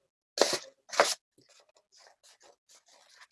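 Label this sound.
scissors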